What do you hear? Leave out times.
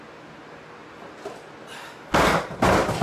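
Loaded barbell with bumper plates dropped from hip height onto wooden lifting blocks.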